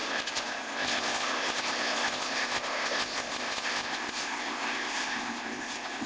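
Steady rush of water flowing through a concrete floodgate channel, an even hiss-like noise with irregular low rumbles from about a second in.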